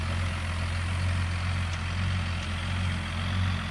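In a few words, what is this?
diesel truck engine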